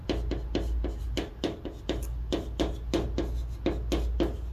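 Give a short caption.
Chalk writing on a chalkboard.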